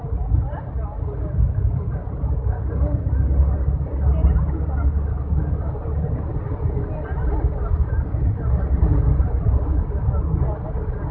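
Steady low rumble of a vehicle's engine and tyres heard from inside while driving, with people's voices talking over it.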